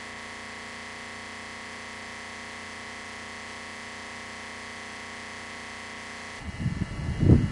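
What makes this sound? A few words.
hum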